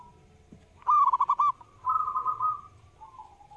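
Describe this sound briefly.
Zebra dove (perkutut) cooing.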